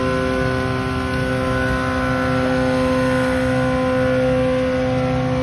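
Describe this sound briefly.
Heavy construction machinery running at a steady pace, a constant droning hum with several fixed tones over a low rumble.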